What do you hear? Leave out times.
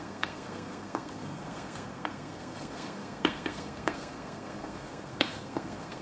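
Chalk tapping and scraping on a blackboard while words are written: irregular sharp clicks.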